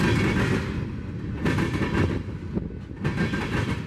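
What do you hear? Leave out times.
Freight train cars rolling past, with a steady low rumble and steel wheels clacking sharply over rail joints.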